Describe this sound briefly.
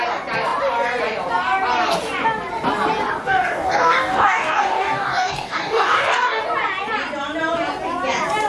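Many children talking and calling out at once in a classroom, their voices overlapping into a continuous hubbub.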